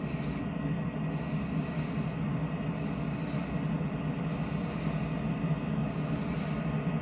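Great Dane breathing noisily through its nose while lying down, a short hissing breath about every second and a half, over a steady low hum.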